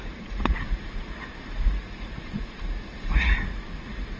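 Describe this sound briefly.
Scattered rustles and clicks of brush and branches brushing against a handheld GoPro housing as it is carried through undergrowth.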